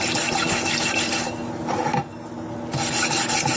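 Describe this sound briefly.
Cold tap water running into a stainless steel sink and over a clay pan as it is scrubbed with a sponge.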